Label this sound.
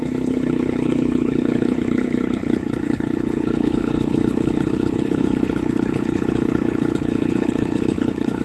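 outboard motor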